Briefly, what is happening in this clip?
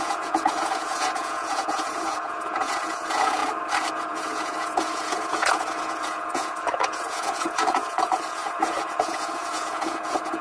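Metal gas-stove grates being lifted off and set down: knocks and clatters.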